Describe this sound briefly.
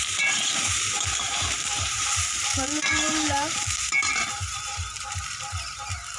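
A metal spatula stirring diced potatoes and soybean chunks in a metal kadai over a wood fire, the food sizzling as it fries.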